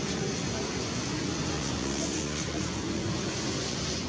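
Steady background rumble and hiss of distant motor traffic.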